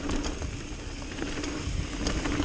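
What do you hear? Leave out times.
Mountain bike rolling down a dirt trail: steady tyre and rolling noise under a low hum.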